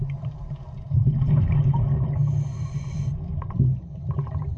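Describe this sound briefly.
Underwater recording of a scuba diver breathing through a regulator.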